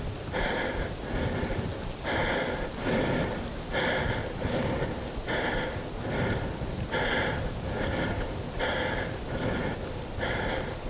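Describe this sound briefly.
A person breathing hard and fast close to the microphone.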